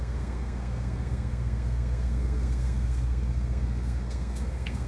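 Steady low droning hum of a tour bus's running machinery heard from inside the bus, with a few faint clicks near the end.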